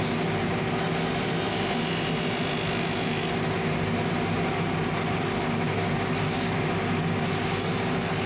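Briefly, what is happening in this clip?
Shoe-finishing machine's rotary sanding wheel running steadily, with a rasping hiss that comes and goes several times as the leather outsole is pressed against the worn sandpaper and lifted off. This is the smoothing pass that takes out the coarse scratch lines left by new No. 180 paper.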